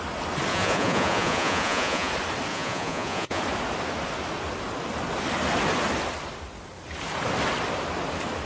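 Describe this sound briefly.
Ocean surf.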